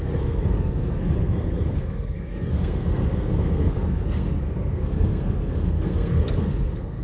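Strong gusting wind of a dust storm blowing across the microphone: a low, uneven rumble that swells about half a second in and eases near the end.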